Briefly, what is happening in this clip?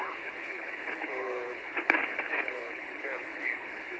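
Single-sideband voice from a 40-metre amateur radio transceiver's speaker: another station talking through band noise, the audio thin and band-limited, with a few crackles of static.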